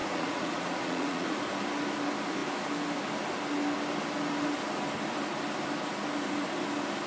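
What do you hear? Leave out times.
Steady mechanical whir with a rush of air from a chassis dynamometer setup, typical of the dyno's cooling fan and spinning rollers.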